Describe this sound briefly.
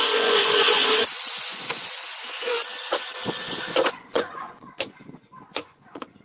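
Angle grinder with a sanding disc running against a pine board: a steady whine over a loud hiss, the pitch wavering a little under pressure.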